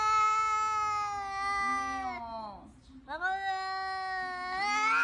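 Tabby cat giving two long, drawn-out meows. Each lasts two to three seconds, rising at the start, holding steady, then falling away at the end.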